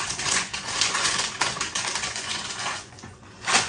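Lay's crisp packet crinkling and rustling in the hand, a dense run of fine crackles that thins out about three seconds in, with one last short rustle near the end as the packet is laid down.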